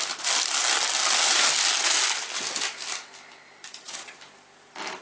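Thin plastic clothing packaging crinkling loudly as it is handled and torn open for about two seconds, then softer intermittent rustling as the T-shirt is pulled out.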